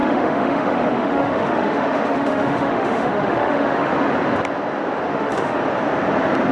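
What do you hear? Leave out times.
Steady jet-engine roar of a landing Airbus A330-343 with Rolls-Royce Trent 700 engines, heard from a distance with a faint steady hum under it.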